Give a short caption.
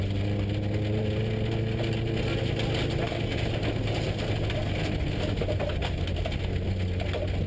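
Subaru rally car's flat-four engine running at steady, moderate revs, heard from inside the cabin over constant road noise, with small shifts in engine pitch as the car holds speed. The car is being driven on a flattened right front tyre with a bent control arm.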